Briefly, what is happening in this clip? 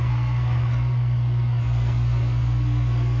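Hi-Ranger bucket truck running steadily while its boom lowers a load, with a strong, even hum.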